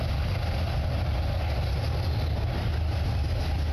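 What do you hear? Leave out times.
BNSF double-stack container train passing close by: a loud, steady rumble and rattle of the wheels and cars on the rails. A group of diesel locomotives.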